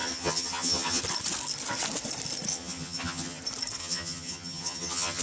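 A dog moving about close by: a string of short scuffs and rustles of paws on dirt and leaf litter.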